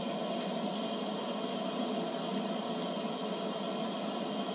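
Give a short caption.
A glass stirring rod clinking against a glass beaker of aluminum can pieces in potassium hydroxide solution.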